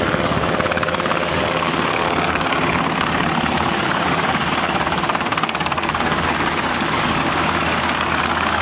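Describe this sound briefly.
UH-60J Black Hawk rescue helicopter's rotor and engines running steadily in flight.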